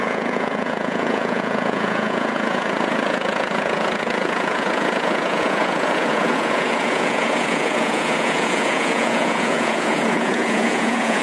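Helicopter coming in to land close by: steady, loud rotor and engine noise.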